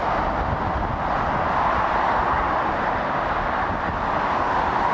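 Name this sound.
road traffic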